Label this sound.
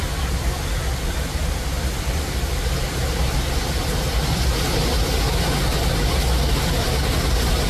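waterfall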